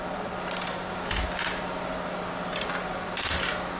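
A few separate, spaced-out computer keyboard keystrokes, the loudest about three and a half seconds in, over a steady low hum.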